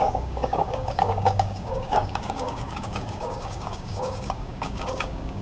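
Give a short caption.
A metal tool scraping caked dirt off a metal motorcycle engine part.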